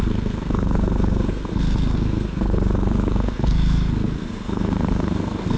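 Kitten purring loudly, the purr swelling and easing in cycles of about one a second as it breathes in and out.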